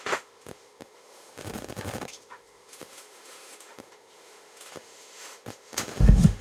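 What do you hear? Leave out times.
Scattered light clicks and a few short scraping rustles.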